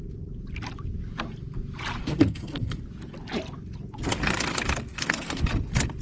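Sea water lapping and slapping against the hull of a small outrigger boat, with scattered knocks. A louder rushing hiss lasts for about two seconds past the middle.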